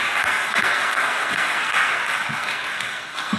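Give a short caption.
A small audience of a few dozen people applauding.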